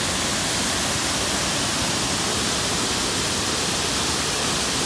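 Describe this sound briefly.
A wide waterfall pouring into a river pool: a steady, even rush of falling water.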